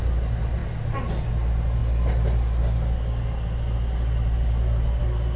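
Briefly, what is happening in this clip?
Cabin running noise of a JR West 225-series electric train: a steady low rumble of wheels on the rails, with a few faint clicks.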